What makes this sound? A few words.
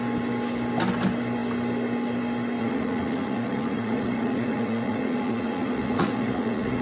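sewing machine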